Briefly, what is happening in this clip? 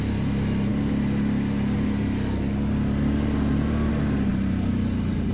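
Kawasaki KVF 750 Brute Force ATV's V-twin engine running under way, its revs rising and falling with the throttle.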